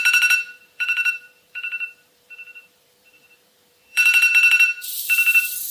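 Smartphone alarm ringtone playing from the phone's speaker: a rapidly pulsing two-tone ring that fades away over a few repeats, then rings loud again about four seconds in, with a hiss under it in the last two seconds.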